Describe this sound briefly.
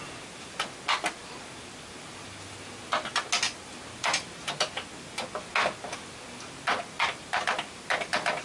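Keys of a Commodore 64 keyboard being pressed, single clacks and short quick runs with pauses between. The keyboard has just been cleaned and reassembled, and its keys are being tried one after another to check that they respond.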